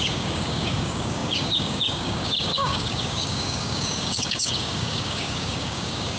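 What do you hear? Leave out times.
Wild birds chirping, many short high calls scattered over a faint outdoor background.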